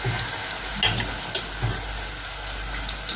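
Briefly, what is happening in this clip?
Battered sweet potato deep-frying in hot oil.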